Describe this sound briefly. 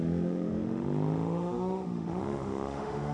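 Kawasaki Z125 Pro's single-cylinder engine, on a new aftermarket exhaust, revving as the bike accelerates away.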